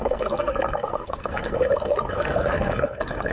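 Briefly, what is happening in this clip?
Water gurgling and bubbling around a submerged camera, a steady dense wash full of small crackles.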